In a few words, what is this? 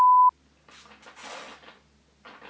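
beep, mate slurping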